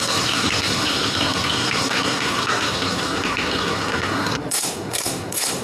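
Hot oil sizzling and crackling as fried cornflake-crusted chicken patties are lifted out of the pan. About four and a half seconds in, a knife blade is scraped repeatedly across a patty's crisp crust, about three strokes a second.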